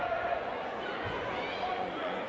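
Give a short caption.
Gym crowd chatter with a basketball bouncing on the hardwood floor.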